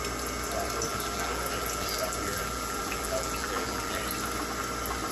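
Keurig single-serve coffee maker brewing: a thin stream of coffee pouring steadily into a ceramic mug over the hum of the machine's water pump, with a steady high tone.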